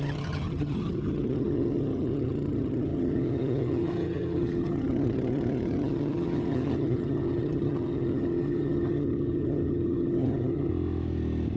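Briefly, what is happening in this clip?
Dirt bike engine running under way on a rough trail, its revs rising and falling continually with throttle and gear changes.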